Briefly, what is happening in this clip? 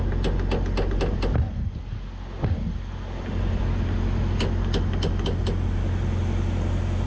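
Diesel truck engine idling steadily, over which a hammer strikes the broken driveshaft stub at the differential in quick runs of sharp metallic taps, with a few louder single hits.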